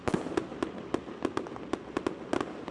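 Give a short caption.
Aerial fireworks display.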